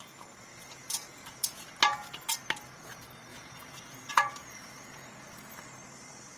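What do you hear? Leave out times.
About eight sharp clinks and knocks of objects being handled, scattered irregularly.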